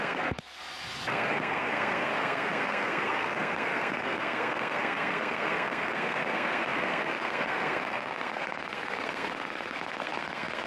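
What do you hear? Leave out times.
Steady crackling radio static through the aircraft's headset audio, the radio interference picked up in flight.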